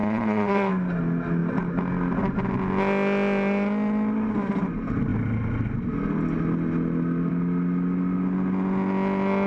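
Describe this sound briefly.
In-car sound of a Mk1 Toyota MR2 race car's four-cylinder engine running hard on track, holding a steady high note for long stretches.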